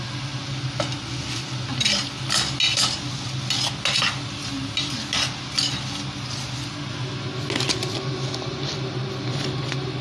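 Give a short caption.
Wooden spatula stirring chunks of squash sautéing in a cooking pot, knocking and scraping against the pot's sides at irregular moments, over a steady low hum.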